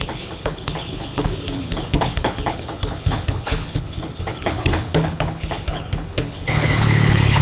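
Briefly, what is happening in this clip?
Irregular sharp taps and knocks of roti canai being prepared at a street-food stall.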